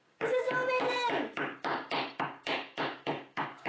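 A small wooden mallet tapping on a plaster dig-kit block, a steady run of sharp knocks about four a second beginning about one and a half seconds in, after a brief child's cheer.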